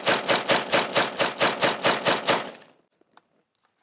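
A dust-caked M4-pattern AR-15 in 5.56 mm firing a fast string of semi-automatic shots, about six a second, that stops about two and a half seconds in. The rifle is still cycling with fine dust and sand packed inside its receiver.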